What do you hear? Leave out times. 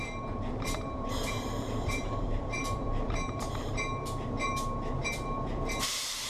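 Fairbanks-Morse H-12-44 switcher's opposed-piston diesel engine running steadily, heard from inside the cab.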